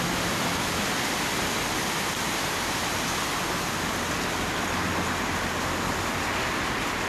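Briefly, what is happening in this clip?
Steady rushing noise with no clear single source: water, surf, wind or traffic on an open seafront.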